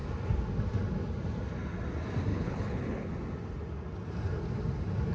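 Sea waves washing onto a sandy beach: a steady rush of surf with a deep rumble underneath, growing a little louder near the end.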